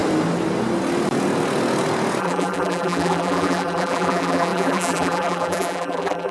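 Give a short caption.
City road traffic.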